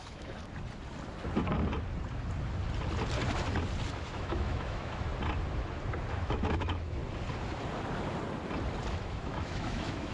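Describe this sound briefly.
Wind buffeting the microphone over the wash of sea waves and water splashing against a small wooden boat, swelling and easing in gusts.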